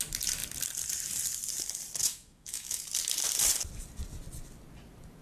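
A thin plastic pouch crinkling as gloved hands handle it. About two and a half seconds in comes a brief lull, then a louder crackling rip as the pouch is pulled open, and it dies down near the end.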